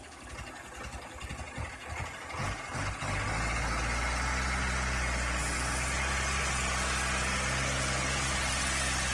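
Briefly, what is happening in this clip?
Heavy cab-over 4x4 truck engine labouring as the loaded truck drives through deep mud.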